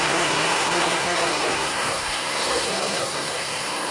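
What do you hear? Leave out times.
Foxtech Mantis octocopter in flight: eight brushless motors (4822, KV390) spinning 14-inch carbon-fibre propellers, making a steady multi-rotor buzz.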